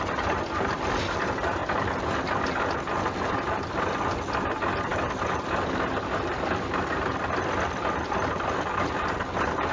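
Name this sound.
steam traction engine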